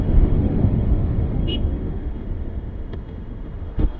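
Motorcycle riding noise, a low rumble of wind and engine, fading steadily as the bike slows to pull over. A short high beep sounds about halfway through.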